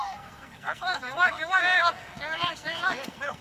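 Several people shouting across a soccer field, the calls too distant to make out as words, in short bursts with brief gaps.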